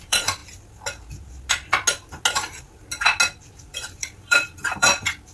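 A metal spoon stirring chopped vegetables in a glass bowl, clinking against the glass in a string of irregular sharp clinks. The loudest come about four and four and a half seconds in.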